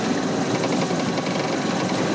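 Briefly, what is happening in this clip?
Evinrude 3.3 hp two-stroke outboard running steadily in a water test tank.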